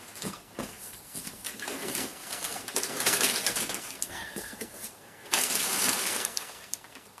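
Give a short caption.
Gift wrapping paper rustling and crackling as it is pulled off a large cardboard box and crumpled into a ball.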